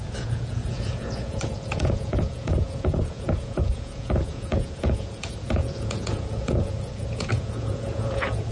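Crickets chirping in a fast, steady high-pitched pulse, with a run of irregular close clicks and taps from about two seconds in until near the end.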